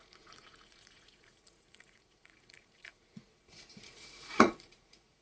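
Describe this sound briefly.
Green tea poured from a ceramic teapot into a mug.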